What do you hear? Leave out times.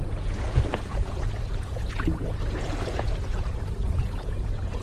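Kayak paddle strokes, with water splashing and dripping irregularly over a steady low rumble.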